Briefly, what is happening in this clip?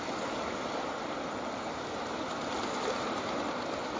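Steady wash of choppy estuary water and wind.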